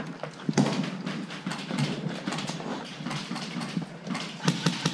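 Footsteps crunching over a floor strewn with broken glass and debris, with irregular sharp knocks.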